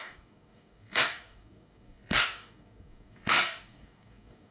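A chef's knife chopping a cucumber on a cutting board: four sharp chops, evenly spaced about a second apart.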